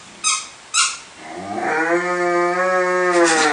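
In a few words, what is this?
dog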